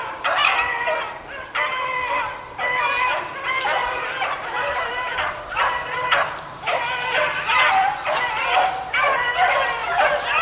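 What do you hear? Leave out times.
A pack of beagles baying, many overlapping, wavering voices, as the hounds run a rabbit's scent trail.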